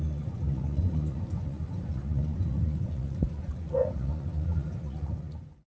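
Low, continuous rumble of thunder that cuts off suddenly about six seconds in.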